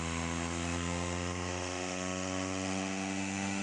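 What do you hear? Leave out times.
An Audi A4 sedan's engine runs steadily under load on a chassis dynamometer, its pitch rising slowly and evenly.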